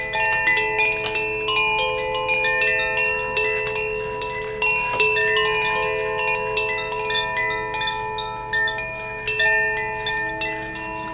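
Hand-held bamboo-tube chime rung by its string: many clear, overlapping tones struck in quick, irregular succession and left ringing. The strikes thin out and the ringing fades near the end.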